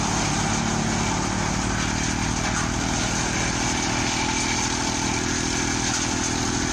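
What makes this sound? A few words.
wood chipper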